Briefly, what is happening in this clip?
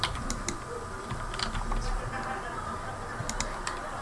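Computer keyboard keys clicking irregularly, a few at a time with short pauses, over a faint steady hum.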